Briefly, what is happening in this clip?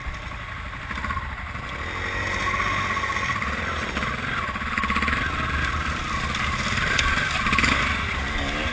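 Dirt bike engine revving up and down over and over as the bike is ridden over a rocky, log-strewn single-track trail.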